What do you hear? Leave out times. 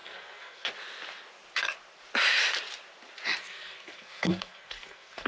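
Someone scrambling down through rock: breathing hard and scuffing on the rock, with several sharp knocks.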